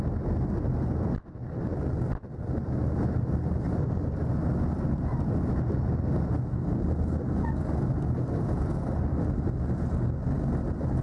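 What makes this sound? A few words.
vehicle engine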